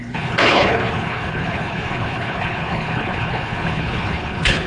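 Electric wall oven's keypad beeps once as it is set to bake at 350°F, then the oven door is pulled open with a short whoosh and a steady fan-like hum runs on; a short click comes about four and a half seconds in as the pan is reached for.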